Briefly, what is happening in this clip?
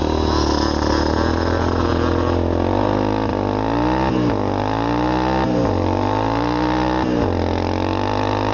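Three-wheeled ATC's engine heard from on board, running hard, its pitch rising and falling again and again as the rider accelerates and shifts, with a few short knocks from the machine over the rough track.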